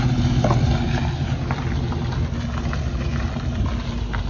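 V8 muscle car engine idling with a low, steady rumble.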